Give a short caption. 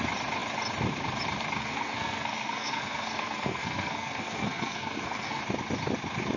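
Scania R 450 tractor unit's diesel engine idling steadily, with irregular low buffeting, typical of wind on the microphone, over it.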